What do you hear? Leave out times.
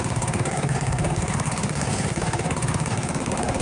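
Small fishing boat's motor running steadily under way, with water rushing along the hull.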